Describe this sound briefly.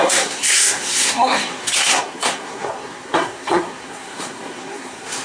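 Starter motor cranking the Mitsubishi Chariot's newly fitted engine on its first start attempt.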